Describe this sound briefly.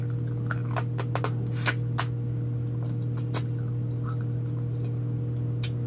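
Cooked blue crab (alimasag) being cracked, picked apart and sucked by hand while eating.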